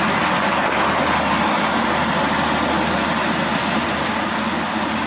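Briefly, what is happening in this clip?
Diesel multiple unit's engine idling: a steady rumble and hiss that slowly gets quieter.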